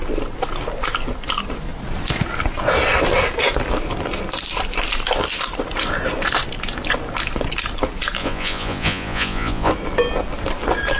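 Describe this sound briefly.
Close-up eating sounds of large red shrimp: shells cracked and peeled by hand, and the shrimp bitten and chewed, in irregular crunchy bursts.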